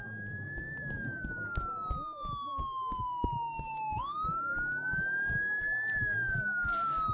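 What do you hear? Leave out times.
A siren wailing in slow cycles: each cycle the pitch climbs quickly.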